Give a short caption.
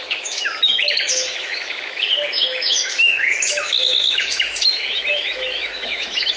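Many small birds chirping together, a dense chorus of overlapping high calls.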